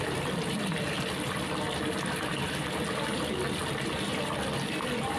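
Pot of chicken and pork adobo simmering, the sauce bubbling steadily with small scattered pops.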